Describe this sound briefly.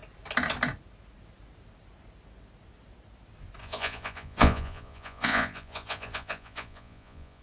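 Irregular clusters of light metallic clicks and taps from a small wrench on a hex-head screw, as the model car's front C-hub is loosened and shifted to set the toe-in.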